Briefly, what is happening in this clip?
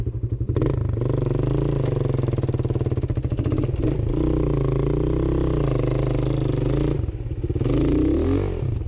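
Motorcycle engine running as the bike is ridden along a rough dirt track, its pitch rising and falling with the throttle and dipping briefly several times.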